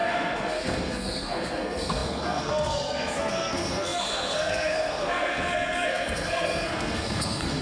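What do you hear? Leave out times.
Indoor basketball game: a ball dribbling, sneakers squeaking on the hardwood court and players calling out, echoing in a large hall.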